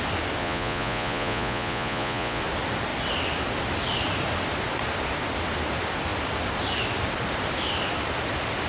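Steady hiss of rainforest ambience, with short falling chirps from a small animal coming in pairs about a second apart from about three and a half seconds in, and a single sharp click around the middle.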